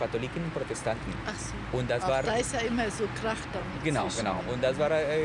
Wollankstraße, Soldiner Kiez, Wedding, Berlin, Deutschland - Wollankstraße 63, Berlin - Speaking to local residents
Im Gespräch mit zwei Anwohnerinnen.
10 November 2012, 11:38